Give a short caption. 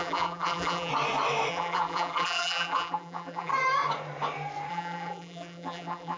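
Chickens cackling loudly and rapidly almost without pause, with a rooster crowing several times over it. The agitated clucking comes from hens disturbed in the room they have been using as a coop.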